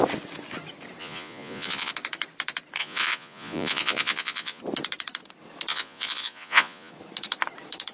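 A wood chisel worked in a hole in an old timber beam, chattering in a series of short bursts of rapid clicks.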